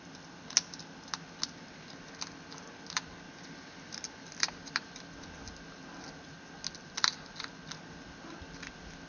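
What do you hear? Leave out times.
Hedgehog crunching dry cat kibble.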